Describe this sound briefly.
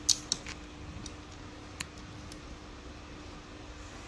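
Hands fitting the front mudguard and headlight brackets onto an e-bike's suspension fork: scattered clicks and light clinks of plastic and metal parts.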